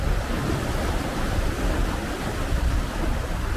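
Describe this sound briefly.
Sea surf breaking and swirling over volcanic rocks: a steady rushing wash with low rumbling surges now and then.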